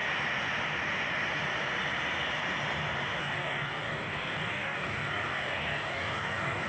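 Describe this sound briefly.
Twin CFM56-7 turbofan engines of a Boeing 737-700 business jet running at taxi power: a steady, loud jet rush and hiss.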